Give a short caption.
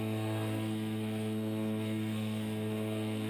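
Electric motor and propeller of a HobbyZone Super Cub DSM model airplane, heard from on board.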